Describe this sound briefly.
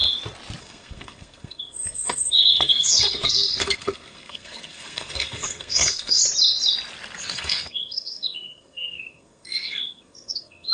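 Small birds chirping in short high phrases throughout.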